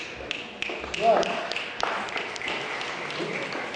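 Small audience applauding the end of a poem: a few scattered claps at first, then steadier clapping, with a short voice calling out about a second in.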